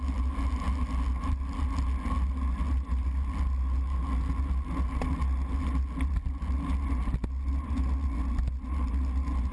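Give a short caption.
Steady, loud low rumble of wind and road vibration, muffled by the sealed waterproof housing of a GoPro camera mounted on a road bike riding at race speed on wet pavement.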